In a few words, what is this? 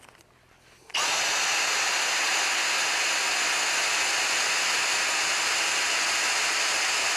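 drill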